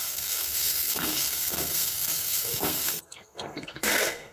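Wooden spatula stirring grated carrot stuffing in a nonstick frying pan: a few faint scraping strokes over a light sizzle. After it stops, a short knock about four seconds in.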